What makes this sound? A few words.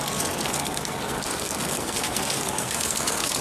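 wind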